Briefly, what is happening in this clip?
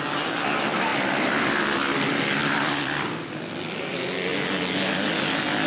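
Motocross dirt bike engines revving hard, their pitch climbing and dropping again and again with throttle and gear changes, as several bikes race through a corner one after another.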